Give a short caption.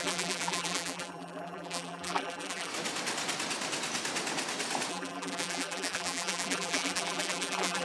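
Wire-bound crate stitching machine running, its stapling heads driving staples over wire into wooden slats in a loud, rapid, continuous clatter that eases off briefly a few times.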